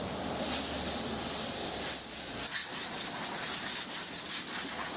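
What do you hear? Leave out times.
Compressed-air blow gun on a red air hose, hissing loudly and steadily as it blows water off a freshly washed car's body and gaps.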